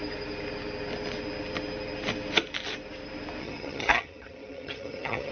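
Washing machine running with a steady hum, under a few sharp clicks and taps of a small knife peeling an onion on a plastic chopping board, the loudest about three and a half seconds in.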